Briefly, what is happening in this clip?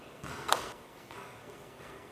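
Basketball bouncing on a hardwood gym floor as a player dribbles.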